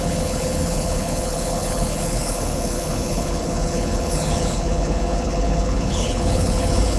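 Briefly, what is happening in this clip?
Truck crane's diesel engine and hydraulic system running steadily, with a low rumble and a steady whine, and faint high squeals gliding up and down in pitch now and then.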